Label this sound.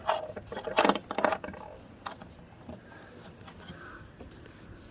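roof rack clamp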